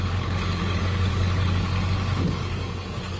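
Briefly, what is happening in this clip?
2001 Ford Excursion's 7.3-litre Power Stroke V8 turbo diesel idling steadily.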